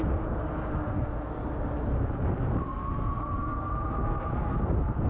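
Wind rushing over the camera microphone on a moving bicycle, with street traffic in the background. A faint steady whine comes in about halfway through.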